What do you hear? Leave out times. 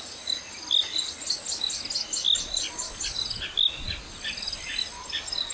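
Wild birds calling, with insects buzzing behind.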